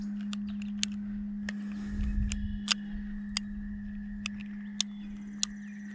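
A string of sharp, irregular metallic clicks from a Cimarron Pistoleer single-action .45 Colt revolver's cylinder being turned by hand, chamber by chamber, to find the misfired cartridge with its light primer strike. A steady low hum runs underneath.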